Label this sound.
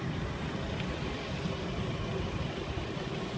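aircraft engine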